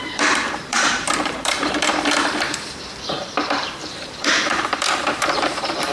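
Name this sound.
hand tools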